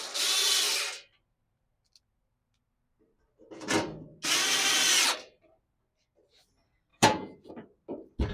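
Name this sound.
cordless drill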